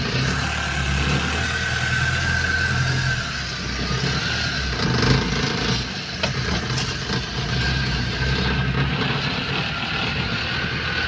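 Loaded truck's engine running steadily, heard from inside the cab as it drives along, with a faint whine that comes and goes above the engine hum.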